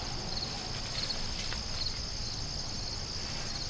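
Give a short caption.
Steady high-pitched chirring of insects in the field edge vegetation, a continuous trill, with scattered soft rustles and footsteps on dry crop stubble.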